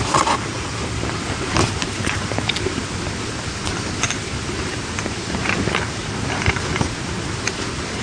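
Sugar glider joey chewing a yogurt treat: faint, irregular small clicks and crunches, a few at a time.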